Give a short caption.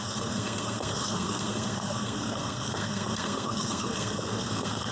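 Low steady hum and hiss with scattered faint clicks and scratches from land hermit crabs' legs and shells moving on the shell dish and substrate, a few sharper clicks standing out.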